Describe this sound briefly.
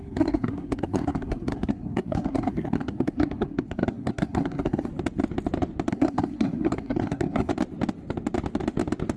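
Fireworks display.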